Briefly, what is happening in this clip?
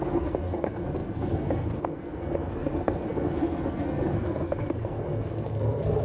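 Twin-rotor hay rake at work, its spinning rotors and tine arms clattering steadily as they sweep cut grass into a swath.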